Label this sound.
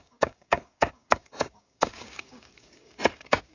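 chopping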